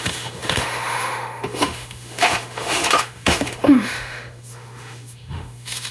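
Light clicks, taps and rustles of trading cards and their packaging being handled, with a short falling sound about four seconds in and a steady low hum underneath.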